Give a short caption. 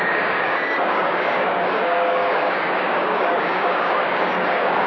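CB radio receiving long-distance skip on channel 28.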